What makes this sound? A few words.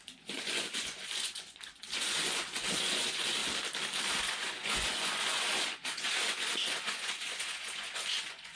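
plastic bag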